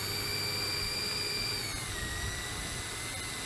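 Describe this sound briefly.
Whine of the LEGO Technic amphibious vehicle's electric RC buggy motors driving it through the water, with a steady wash of noise beneath.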